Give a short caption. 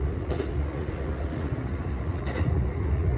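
ET122 diesel railcar running along the line, heard from inside the cab.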